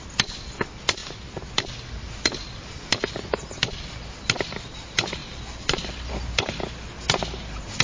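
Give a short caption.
Hammer driving a metal fixation pin into a plastic permeable paving grid.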